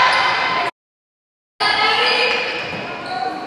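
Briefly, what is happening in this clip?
Indoor volleyball rally in a large echoing hall: the ball is struck with sharp smacks, players' shoes squeak on the court, and players and spectators call out.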